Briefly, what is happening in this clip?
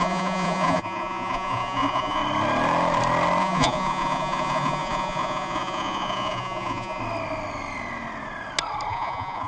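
Triumph Street Triple's three-cylinder engine holding a steady note at motorway cruising speed, with wind rush.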